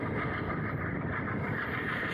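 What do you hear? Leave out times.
Passenger train running at speed, wheels clicking over rail joints under steady running noise.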